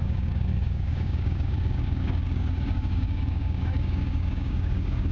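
Off-road rock crawler's engine running steadily at low revs, a low, even rumble with no clear revving.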